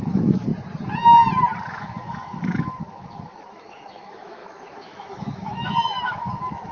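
A corvid giving two harsh caws, one about half a second in and another about five and a half seconds in, while mobbing a sparrowhawk. A low rumble comes and goes underneath.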